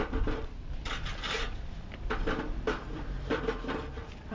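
Irregular rubbing and scraping of objects being handled, with a few light knocks.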